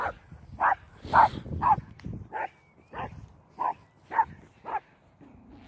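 Dog barking over and over, about two barks a second, stopping shortly before the end.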